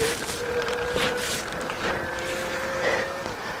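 Muddyfox Electric Avenue e-bike's electric assist motor whining as the pedals are turned, the assist cutting in straight away. A steady whine that rises slightly in pitch and stops about three and a half seconds in.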